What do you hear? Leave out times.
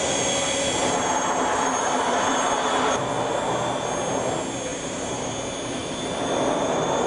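Automated clay-milling machine running, a steady mechanical hiss with a high whine on top.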